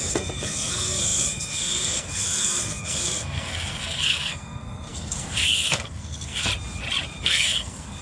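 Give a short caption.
Axial SCX24 micro crawler's small electric motor and gears whining in short bursts that rise and fall in pitch with the throttle, as it crawls over rocks.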